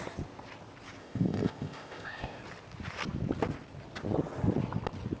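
Tennis serve practice on a clay court: a sharp single crack of a tennis ball about five seconds in, with soft scuffing between. A short chirp comes about two seconds in.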